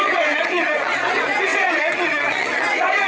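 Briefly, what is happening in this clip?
A man's voice preaching or praying into a microphone, continuous and unbroken, with other voices talking underneath.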